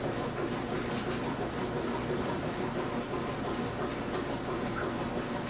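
Water running steadily from a bathroom sink tap, an even rushing noise.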